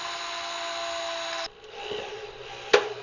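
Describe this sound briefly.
Cordless drill boring into an aluminium plate: a couple of short bursts.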